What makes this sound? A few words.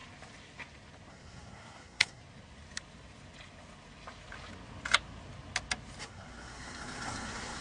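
fuse box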